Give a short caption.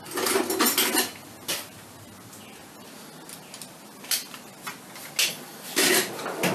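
Metal hand tools clinking and clattering while someone rummages for an allen key, with scattered clicks.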